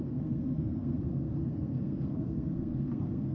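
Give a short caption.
Steady low cabin noise of a Boeing 767-300 in flight, heard from a seat near the wing: jet engines and rushing air blended into an even rumble.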